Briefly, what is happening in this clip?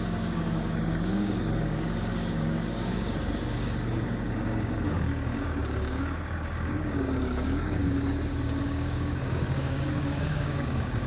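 Case skid steer's engine running hard beside the truck, its pitch rising and falling as the machine works its bucket.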